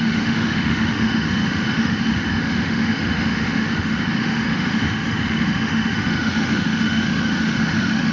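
A machine running steadily: an even drone with a low hum that does not change.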